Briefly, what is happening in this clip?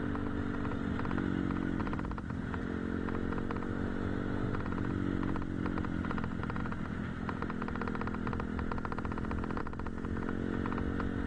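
Motorcycle engine running under way, heard from the bike being ridden. Its note climbs slowly and drops back several times as the rider eases off or shifts, over a steady rumble of wind and road noise.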